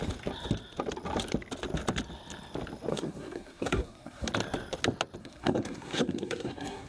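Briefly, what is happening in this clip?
Handling noise on a kayak.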